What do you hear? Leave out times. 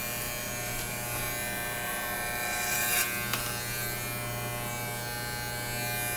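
Corded electric hair clippers running with a steady buzz as they cut short hair, with a few brief sharp ticks scattered through.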